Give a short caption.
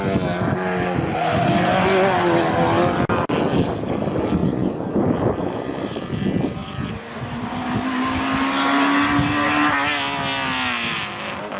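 Race car engines accelerating hard up a hill climb. The pitch climbs through each gear and drops at each shift, over and over as the cars come past.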